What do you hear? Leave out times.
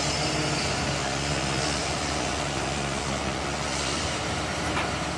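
Steady hum of vehicle engines running, even throughout, with no sudden events.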